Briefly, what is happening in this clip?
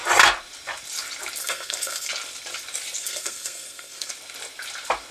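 Sugar syrup boiling hard in a stainless steel pot at about 315°F, the hard-crack stage for candy coating: a steady fizzing, crackling bubble. Several sharp knocks break in.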